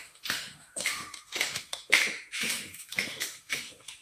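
Footsteps on a hard floor at a walking pace, about two sharp taps a second.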